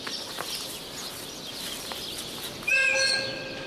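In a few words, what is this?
train horn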